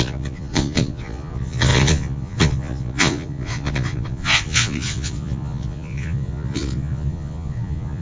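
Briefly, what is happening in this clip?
Irregular light clicks and taps of plastic being handled: a plastic funnel set into a motorcycle engine's oil filler hole and a plastic oil bottle opened, over a faint low steady hum.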